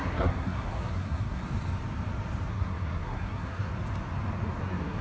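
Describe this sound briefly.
Road traffic noise.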